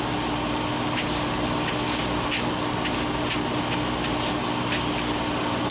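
Brush-tip marker stroking on paper in a scatter of faint short scratches, over a steady low hum.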